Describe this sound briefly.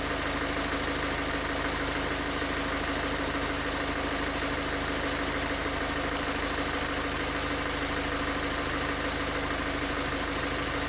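Peugeot 1.6 HDi four-cylinder turbodiesel idling steadily while it draws injection-system cleaner from a bottle. It runs with no injector tick, a sign that the cleaner is working through and clearing the injectors.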